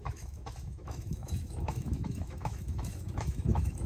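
Hooves of a horse pulling a buggy, clip-clopping in a steady rhythm of about three to four strikes a second over a low rumble.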